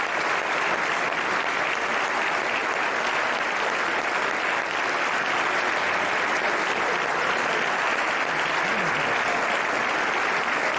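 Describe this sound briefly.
Concert audience applauding steadily, a dense even clapping that holds at the same level throughout.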